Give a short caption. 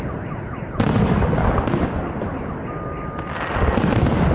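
Fireworks display.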